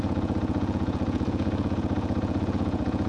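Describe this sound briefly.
2022 KTM 500 dirt bike's single-cylinder four-stroke engine idling steadily in gear on a stand, turning the rear wheel and chain, with an even, unbroken firing pulse.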